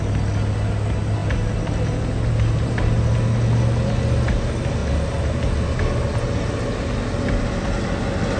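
Steady low rumble of road traffic, with a strong low hum, and a few faint short ticks scattered through it.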